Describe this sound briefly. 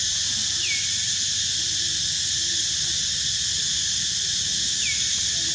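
A loud, steady chorus of insects.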